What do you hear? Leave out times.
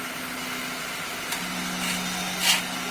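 Large-format inkjet printer's mechanism running: a steady machine hum with a pulsing tone under it and a few sharp clicks.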